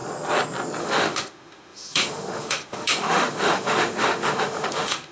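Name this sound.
heat gun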